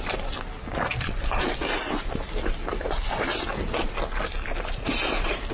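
Close-up eating sounds of a person biting and chewing meat off a glazed braised rib: irregular clicks and smacks, with a few longer hissy sounds.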